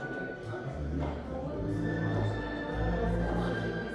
Rijeka, Croatia, Night Of Museums - Night Of Museums 2017 - Drustvo Arhitekata Rka feat. Sekcija Mladih
Night Of Museums 2017 Rijeka
27 January 2017, 19:22